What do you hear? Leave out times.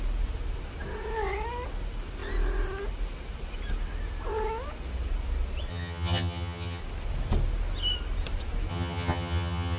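Kittens mewing: short, high-pitched calls scattered through.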